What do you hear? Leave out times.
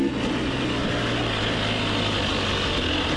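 KTM 300 two-stroke enduro motorcycle heard from on board while being ridden off-road: the engine climbs and drops in pitch over and over as the throttle is opened and closed.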